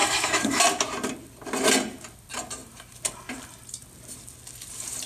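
A wet sponge scrubs and rubs a rusty metal bird feeder in a plastic basin of water, with sloshing and small knocks. Two louder clatters or splashes come about a half and one and a half seconds in, and the rubbing is quieter near the end.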